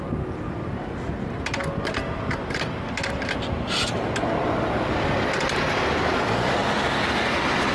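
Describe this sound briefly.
A car passing on the street.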